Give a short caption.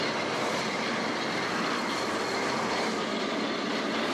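1930s vintage tramcar running on its rails, with a steady rolling rumble of wheels on track and scattered clicks.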